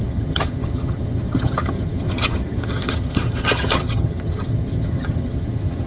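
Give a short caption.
Paper and plastic handling noises from a spiral notebook and roll sticky notes.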